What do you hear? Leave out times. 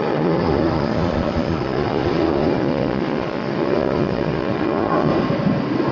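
Diesel engines of a Volvo crawler excavator and a wheel loader running as the excavator swings and works its arm.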